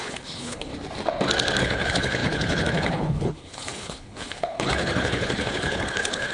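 Electric sewing machine stitching fabric in two runs of fast, even stitches with a short pause between them.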